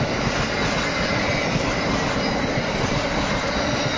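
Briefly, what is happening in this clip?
Amtrak Lake Shore Limited passenger train sounding its multi-chime horn in three blasts, the third falling in pitch as the locomotive passes.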